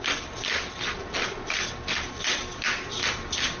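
Hand-twisted pepper grinder grinding peppercorns: a quick, regular series of ratcheting clicks, about four a second.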